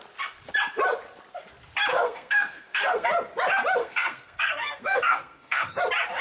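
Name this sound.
dog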